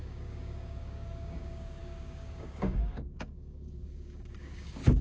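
Electric sunroof motor of a 2022 Lexus IS350 running as the glass panel moves, a steady whine with a thump about three seconds in. A sharp click follows near the end.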